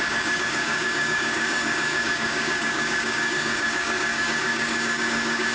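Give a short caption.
Cordless drill running steadily with a high whine, spinning a homemade stirrer of two stainless steel butter knives on a stirring stick in a plastic fermenting bucket, mixing sugar into a beer kit's wort so it dissolves and doesn't settle.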